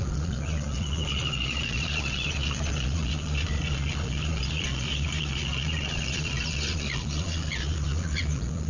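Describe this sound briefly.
Hooked snakehead thrashing and splashing at the water's surface during the fight, in several short bursts.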